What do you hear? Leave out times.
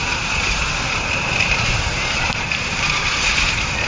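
Wind rushing over an action camera's microphone and skis sliding on snow during a fast downhill ski run at about 16 mph: a steady noise with a low rumble and a high hiss.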